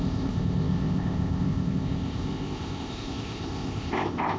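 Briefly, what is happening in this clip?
Hidromek 230LC crawler excavator's diesel engine running steadily as the machine digs.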